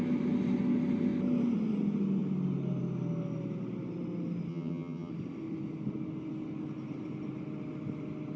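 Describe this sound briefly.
Case IH combine harvester running, a dense steady machine drone with a few steady engine tones.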